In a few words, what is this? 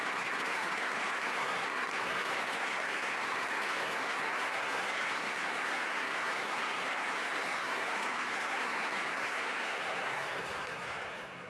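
audience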